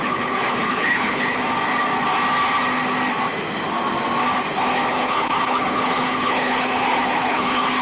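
Steam locomotive train running by, its noise steady with several held tones over it that break off briefly a little before the middle.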